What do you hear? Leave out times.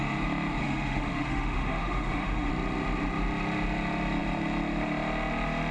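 Onboard sound of a Formula First race car's air-cooled Volkswagen flat-four engine at racing speed.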